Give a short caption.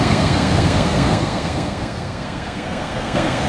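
A large waterfall plunging into a gorge: a steady, dense rushing of falling water.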